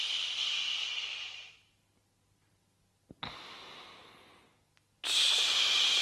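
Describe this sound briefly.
A man breathing out slowly and forcefully through his mouth as a breathing exercise.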